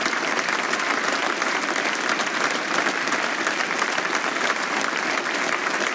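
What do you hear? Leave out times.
Crowd of spectators applauding: dense, steady clapping.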